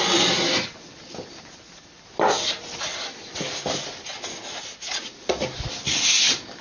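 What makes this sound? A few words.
hand plane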